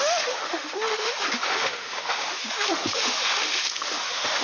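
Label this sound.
stream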